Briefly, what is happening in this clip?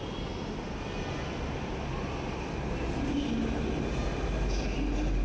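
Jaipur Metro train pulling into an elevated station platform.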